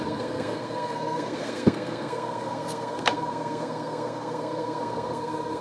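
A steady mechanical hum with a thin high whine running through it, and two small clicks about two and three seconds in.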